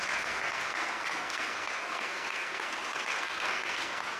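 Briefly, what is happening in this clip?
A congregation applauding: a long, steady round of many people clapping together.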